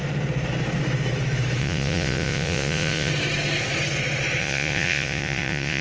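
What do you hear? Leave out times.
Metra bilevel commuter train passing over a road crossing.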